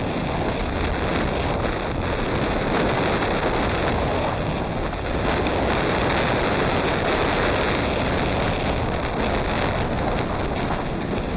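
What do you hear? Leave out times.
Loud, steady wind rushing over an action camera's microphone during a downhill ski run, mixed with the skis sliding on snow.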